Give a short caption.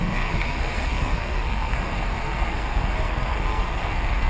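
Steady wind rumble on the microphone, with no distinct separate sounds.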